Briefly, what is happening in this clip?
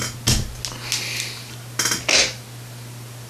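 Small clicks and light scraping from handling the palm side plate of a Shimano Bantam Curado fishing reel while trying to pull its ball bearing out.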